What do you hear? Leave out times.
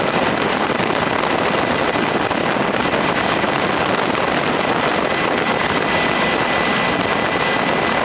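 Steady rushing noise of a helicopter in flight, with a faint, steady high-pitched whine.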